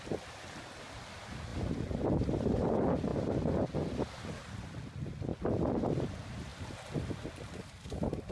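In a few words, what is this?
wind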